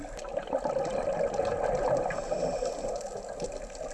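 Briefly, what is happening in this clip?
Muffled underwater water noise with bubbling and gurgling, as picked up by a camera underwater.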